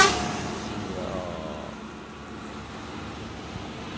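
A light truck and a motorbike pass close by: loud at first with a short burst of clatter, then the engine noise falls in pitch and fades over about two seconds, leaving steady distant road traffic.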